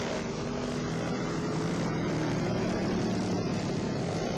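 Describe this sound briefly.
Two-stroke gas engine of a 50cc-class radio-controlled MXS-R aerobatic plane running in flight. Its note rises and falls repeatedly as the throttle changes and the plane manoeuvres, with steady stretches in between.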